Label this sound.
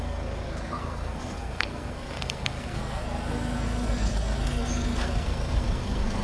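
vehicle engine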